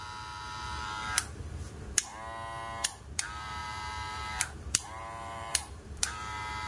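Two cordless hair clippers, a Walux 8102C and a Wahl Magic Clip Cordless, switched on and off in turns so their motor speeds can be compared. Each run buzzes for about a second, with a click of the switch at every start and stop; the Walux is rated 6500 RPM and the Wahl 6000 RPM.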